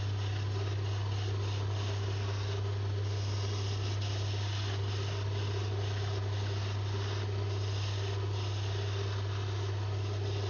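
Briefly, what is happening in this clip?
Wood lathe running with a steady low motor hum while a skew chisel planes a spinning spindle blank, shavings hissing off the wood.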